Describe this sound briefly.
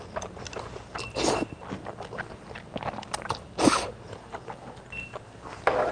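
Close-miked eating.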